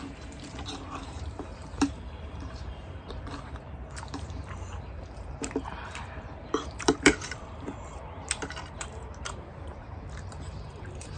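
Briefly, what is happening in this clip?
Close-up eating sounds of jjajangmyeon black bean noodles: wet slurping and chewing, with many short sharp clicks of metal forks and spoons against plates.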